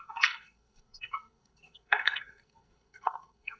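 Magazine pages being turned by hand: a few short paper rustles, the loudest cluster at the start, another about halfway through and small faint ones near the end.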